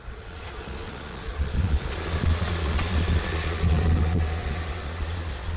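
Wind buffeting a phone microphone outdoors in falling snow: a low, uneven rumble with gusty swells that builds over the first couple of seconds and then holds.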